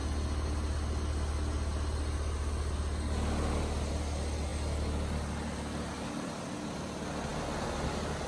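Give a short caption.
New 2020 Payne heat pump outdoor unit running in heat mode: steady compressor hum with the condenser fan turning.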